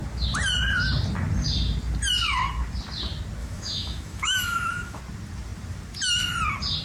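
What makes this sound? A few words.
kitten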